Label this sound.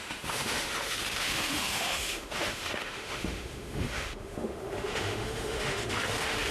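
bike tyres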